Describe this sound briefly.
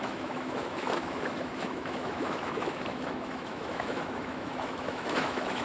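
Small lake waves lapping and splashing: a steady wash of water broken by frequent little irregular slaps.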